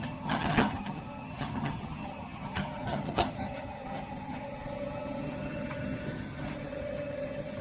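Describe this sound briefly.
JCB 3DX backhoe loader's diesel engine running under load with a steady, slightly wavering whine, while the backhoe digs.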